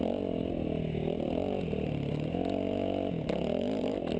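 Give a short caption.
Dirt bike engine running hard at racing speed, its pitch rising and falling again and again as the throttle is worked over rough trail.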